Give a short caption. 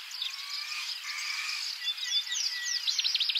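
Natural savanna ambience.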